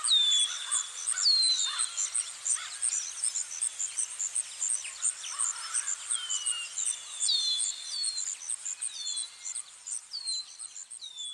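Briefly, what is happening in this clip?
Nature ambience of birds and insects: short down-slurred bird whistles repeat over a steady, evenly pulsed high insect chirping.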